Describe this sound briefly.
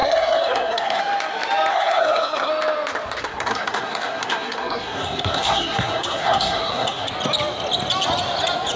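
Basketball being dribbled and bouncing on a hardwood gym floor, many short sharp bounces, over echoing voices of players and spectators in the hall.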